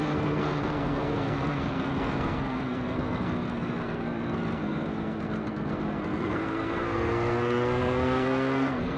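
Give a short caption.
Yamaha RD350's air-cooled parallel-twin two-stroke engine under way, climbing in pitch and dropping back at each gear change several times.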